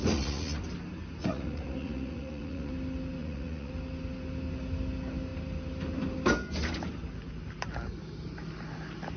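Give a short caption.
Chevrolet Silverado 5500HD's 6.6-litre Duramax V8 turbo-diesel idling steadily, with a few light knocks.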